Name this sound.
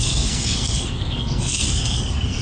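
trowel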